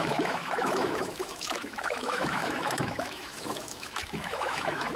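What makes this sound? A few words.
water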